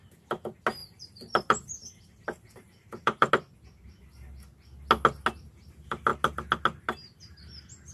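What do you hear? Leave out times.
Cleaver chopping garlic on a round wooden chopping block: three single heavy knocks.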